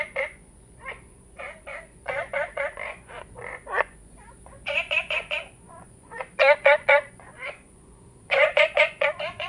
綠屋民宿, 桃米里 Taiwan - Small ecological pool
Frogs chirping, Ecological pool
Zoom H2n MS+XY
10 June 2015, 13:05